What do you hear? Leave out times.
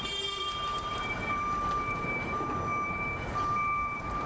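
Railcar mover's engine running steadily as it works along street track, with a steady high tone sounding on and off.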